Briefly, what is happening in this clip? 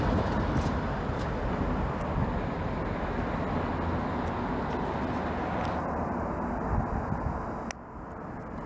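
Historic wooden tram running on street track, its wheels rumbling over the rails with scattered clicks as it passes close.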